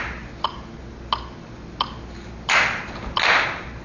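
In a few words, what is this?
hand claps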